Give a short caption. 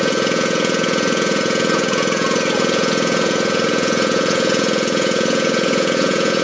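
Small engine running steadily at a constant speed.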